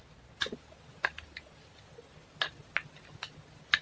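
Spoon clicking against a small glass bowl while sauce is scooped out: a series of short, light clinks at uneven intervals, over near silence.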